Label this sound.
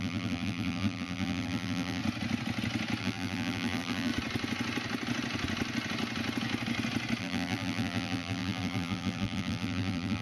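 motorcycle exhaust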